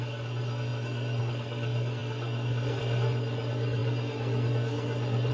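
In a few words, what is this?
metal clinking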